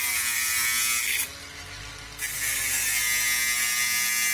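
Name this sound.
power drill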